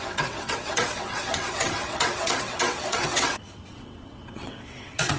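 Wire whisk beating thick custard in a saucepan, a fast run of scraping ticks as the wires hit the pan. The whisking stops about three and a half seconds in and starts again sharply near the end.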